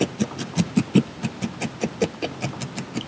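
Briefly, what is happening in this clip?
Felting needle stabbing repeatedly through an orange wool ball into a foam pad.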